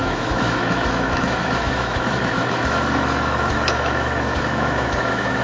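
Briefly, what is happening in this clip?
Small benchtop lathe running steadily with a constant motor whine, spinning an acrylic duck call insert blank, with a few light clicks.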